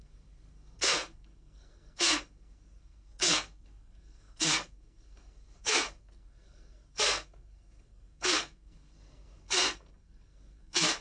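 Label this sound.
hand slap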